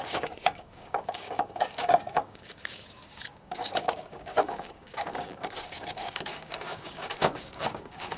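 Hand-handling sounds: a string of irregular clicks and knocks, with a squeaky scraping tone in two stretches in the first part.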